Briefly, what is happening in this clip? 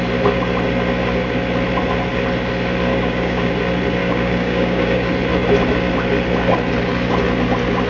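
Steady background hum made of several constant tones over a faint crackle.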